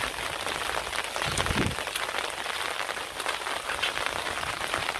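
Steady rain, with the sharp ticks of single drops hitting a close surface. About one and a half seconds in, a short, louder low sound is heard.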